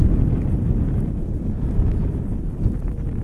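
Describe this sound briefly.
Wind buffeting the microphone of a harness-mounted camera in paraglider flight: a steady low rush.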